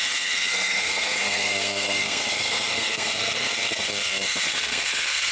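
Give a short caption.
Vacuum cleaner motor running flat out on its own, a loud steady high whine over rushing hiss, being run until it burns out.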